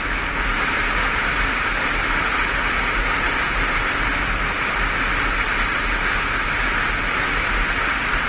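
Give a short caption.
Steady wind rush and road noise from a Honda CBF500 motorcycle cruising at a constant speed, heard through a helmet-mounted camera's microphone, with the engine running underneath.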